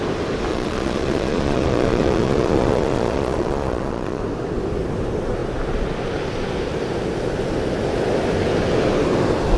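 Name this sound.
sea waves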